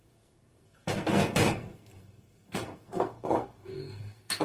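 Objects being handled and set down at a stainless-steel kitchen sink: a loud clatter about a second in, then several shorter knocks and bumps.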